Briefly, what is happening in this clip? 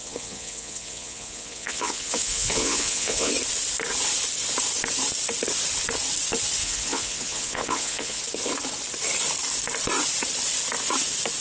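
Chopped raw mango pieces sizzling and frying in hot oil in a clay pot, stirred with a wooden ladle that knocks and scrapes against the pot.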